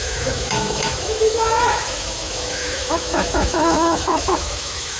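Chicken clucking in a run of short repeated calls, most of them from about three to four and a half seconds in. Two sharp clicks come about a second in.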